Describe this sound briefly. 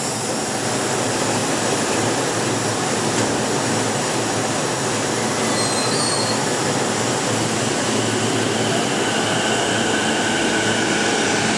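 JR East E233-2000 series electric commuter train pulling out and accelerating along the platform. The rising whine of its traction motors is heard over the running noise of wheels on rail.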